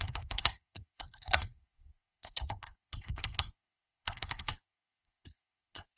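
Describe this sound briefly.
Computer keyboard typing in quick bursts of keystrokes.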